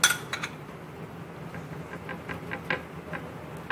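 Small clicks and scrapes of a utensil spreading mayonnaise over a burger bun on a plate. The loudest clicks come just after the start, with fainter scattered ticks after that, over a steady low hum.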